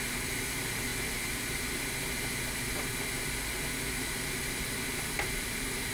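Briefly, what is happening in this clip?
A steady mechanical hum and hiss runs throughout.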